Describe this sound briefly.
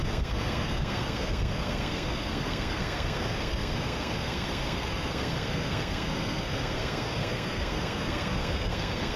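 Glacier-fed river in flood, a raging torrent of whitewater rushing below: a loud, steady rush of water that does not let up.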